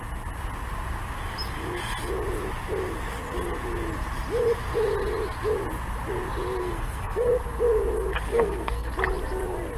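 A pigeon cooing: repeated phrases of short, low hooting notes, starting about two seconds in. A few faint clicks come near the end.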